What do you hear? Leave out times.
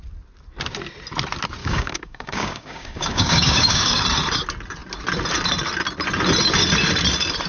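Empty aluminium drink cans and glass and plastic bottles clinking and rattling as gloved hands rummage through a full wheelie bin, with paper bags rustling.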